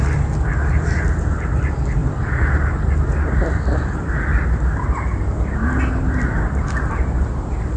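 A few distant bird calls, each short and separate, over a low steady rumble.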